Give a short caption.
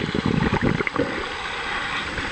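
Water sloshing and gurgling around a camera held underwater while snorkeling, a steady wash with several louder low surges.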